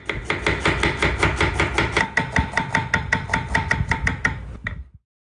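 Kitchen knife quickly slicing red onions on a wooden cutting board, an even run of about six cuts a second that stops about five seconds in.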